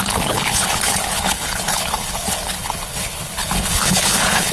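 A pot full of live climbing perch wriggling against each other, with irregular small wet clicks and slaps as the spiny, scaly fish shift in the pile, over a low rumble.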